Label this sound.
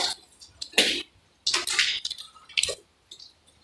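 footsteps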